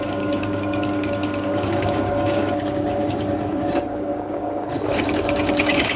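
A machine's spindle motor runs with a steady hum while a drill bit cuts down into a brass insert held in a vise. From about four and a half seconds in, the cutting turns into a louder, fast rattle of chatter as the bit bites deeper and chips fly.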